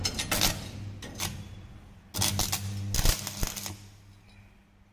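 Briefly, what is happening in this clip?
Stick (shielded metal arc) welding on steel plate.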